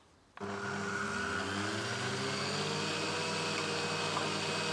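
Electric stand mixer's meat grinder attachment switching on about half a second in and running with a steady motor hum, its pitch rising briefly as it comes up to speed, while partly frozen pork and pumpkin are fed through it.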